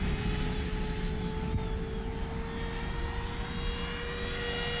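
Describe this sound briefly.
Mini Skyhunter R/C plane's electric motor and propeller in flight: a steady whine that creeps slightly up in pitch over a rush of wind.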